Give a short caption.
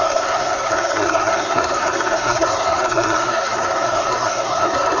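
Singer Patchwork 7285Q sewing machine's motor running at a steady speed, winding thread onto a bobbin, a constant whine.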